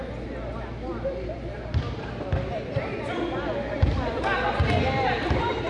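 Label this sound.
basketball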